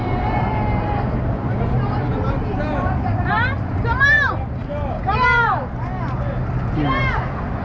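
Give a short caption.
Roadside street noise.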